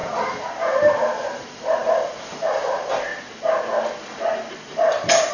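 Dog giving a run of short, pitched whining yips, about one or two a second, with a brief sharp noisy burst near the end.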